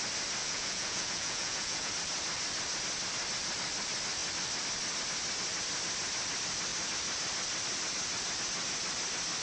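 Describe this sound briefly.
Power loom running at speed.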